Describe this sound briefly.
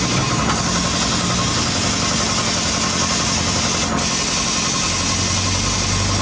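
A motor-driven machine running loudly and steadily, with a constant low hum under a hiss.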